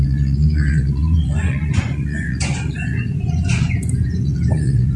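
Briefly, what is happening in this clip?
Birds chirping and calling at intervals, a few sharp chirps among softer calls, over a steady low rumble.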